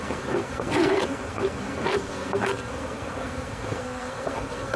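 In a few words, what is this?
bees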